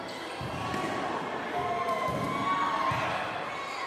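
A volleyball being struck a few times during a rally, short dull thuds of hand on ball in a large gym hall, under steady crowd noise and shouting voices.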